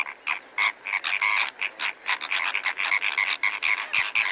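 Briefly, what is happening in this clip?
Several greater flamingos calling at close range while feeding: a dense, continuous chatter of short honking calls.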